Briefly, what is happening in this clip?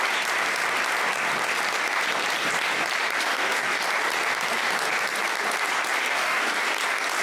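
Audience applauding.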